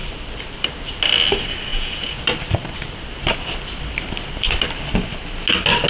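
Scissors and hands working open a cardboard trading-card box: scattered light clicks and snips, a short scraping hiss about a second in, and a cluster of louder clicks near the end.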